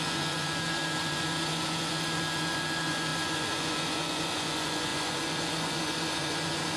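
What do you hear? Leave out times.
Fadal CNC vertical machining center milling: the spindle runs with a steady hum and a few held tones over an even hiss of cutting and coolant spray.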